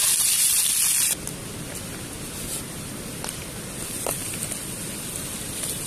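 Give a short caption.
Tuna cubes sizzling in oil in a frying pan over a campfire, a loud steady hiss.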